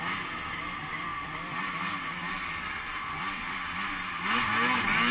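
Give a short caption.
Two-stroke snowmobile engines running at speed.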